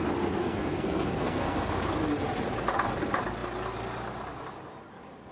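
Vintage bus engine running loudly, its note dipping and rising, with a few sharp clicks in the middle. The sound fades away over the last second or so as the bus draws off.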